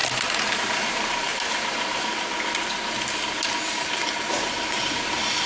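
A person chewing a mouthful of burger, with a few scattered soft mouth clicks and smacks, over a quiet parked-car interior with a faint steady tone.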